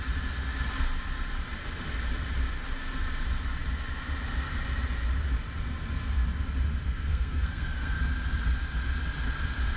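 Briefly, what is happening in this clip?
Suzuki V-Strom 650's V-twin engine running under a continuous low rumble as the motorcycle rides through a road tunnel inside a cave.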